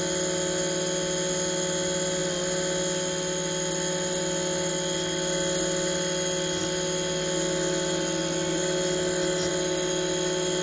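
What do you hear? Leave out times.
A model submarine's electric drive motor runs with a steady whine.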